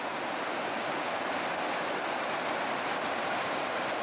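River water rushing over rapids, a steady noise that grows slightly louder as it goes.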